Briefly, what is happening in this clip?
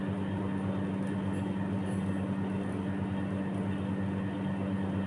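A steady low machine hum, like an appliance motor, holds level throughout.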